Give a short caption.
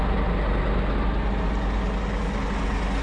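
Scania R truck's diesel engine running steadily with a deep, even hum.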